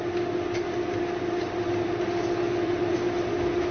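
Steady hum of a small motor running at one constant pitch, with a fainter higher tone above it. There is a light click right at the start.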